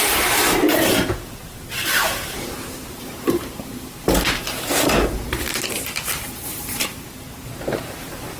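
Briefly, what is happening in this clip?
Cardboard packaging being handled: a few knocks and rubs.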